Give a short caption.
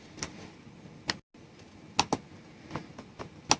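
Typing on a Toshiba laptop keyboard: scattered single key clicks.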